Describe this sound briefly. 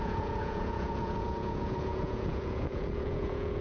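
Sodi RT10 rental kart's engine at race pace, heard from on board.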